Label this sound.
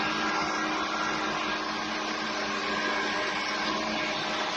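truck engine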